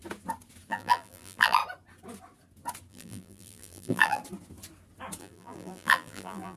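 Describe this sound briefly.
Small dog barking and whining in bursts, with a few sharp knocks in between from work on the wooden pallet.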